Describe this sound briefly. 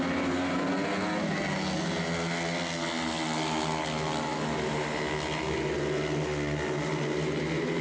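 Four speedway bikes' 500cc single-cylinder methanol engines racing together, loud, their pitches rising and falling against each other as the riders go through the bends.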